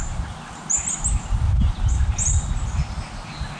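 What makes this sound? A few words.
birds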